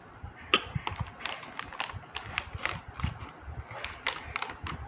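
Plastic snack packet crinkling and rustling as small hands dig into it for popcorn: faint, irregular crackles.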